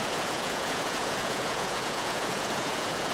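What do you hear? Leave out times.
Steady, even rushing noise with no distinct events.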